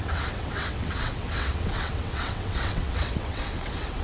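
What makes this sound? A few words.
sand rubbing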